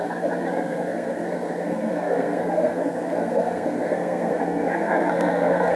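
Large audience laughing in a sustained wave that swells slightly toward the end.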